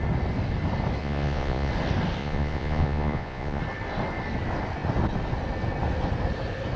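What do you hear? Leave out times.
Fuji T-7 trainer's turboprop engine and propeller running at power on its takeoff roll.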